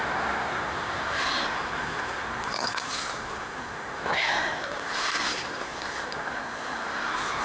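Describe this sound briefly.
Footsteps on fallen leaves and loose stone rubble, with scattered clicks and knocks.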